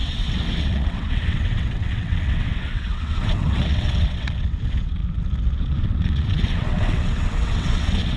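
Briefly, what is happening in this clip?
Loud, steady rush of wind on the camera's microphone from the airflow in paraglider flight.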